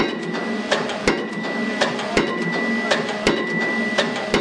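A pile-driving rig's hammer striking a precast concrete pile, about one heavy blow a second, five blows in all, with lighter clicks between blows and a steady high tone underneath.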